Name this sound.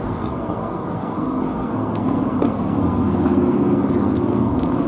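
engine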